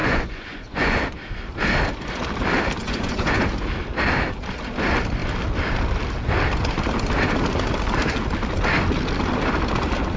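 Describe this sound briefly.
Downhill mountain bike ridden fast over a dry, rough dirt trail: wind rushing over the mounted camera's microphone, with tyres on loose dirt and the bike rattling and knocking irregularly over bumps.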